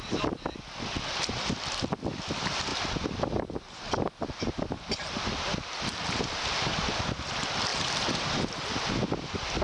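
Wind buffeting the microphone: a loud, gusting rush that dips briefly about three and a half seconds in.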